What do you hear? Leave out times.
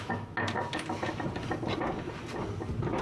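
Scattered metallic clicks, knocks and taps of hand tools and bolts against the rear differential housing and the car's underside.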